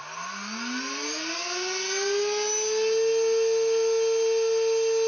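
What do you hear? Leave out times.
DYS 1806 2300 kV brushless motor spinning a Gemfan 6x4.5 propeller, run up to full throttle.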